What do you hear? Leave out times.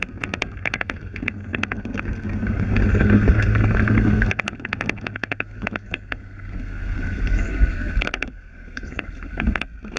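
Inside a car driving on wet streets: steady low engine and road rumble, with frequent sharp rattling clicks from loose parts or fittings in the cabin.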